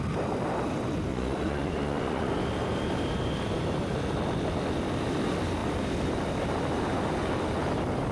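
Motorcycle being ridden at speed: its engine running steadily under a constant rush of wind over the microphone.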